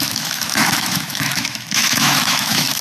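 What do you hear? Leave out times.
Utility knife slitting plastic packing tape on a cardboard box.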